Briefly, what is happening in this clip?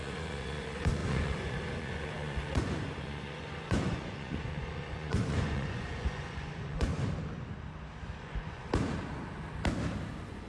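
Aerial firework shells bursting overhead.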